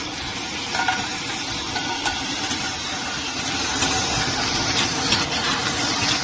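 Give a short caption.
Paste labelling machine running with its can conveyor: a steady mechanical hiss.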